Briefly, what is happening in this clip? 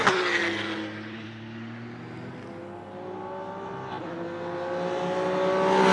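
Ligier JS P4's naturally aspirated 3.7-litre Ford Cyclone V6 race engine, driven hard: it revs up through the gears, shifts and drops in pitch as the car passes on track several times.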